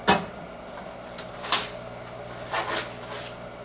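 A sharp knock as a wooden drawer is set down on a surface, followed by a few fainter knocks and handling sounds over a low room hum.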